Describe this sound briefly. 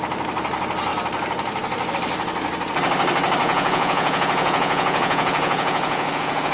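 Engine of a motor boat running steadily under way, a loud, even chugging drone.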